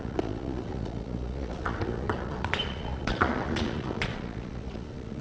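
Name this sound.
table tennis ball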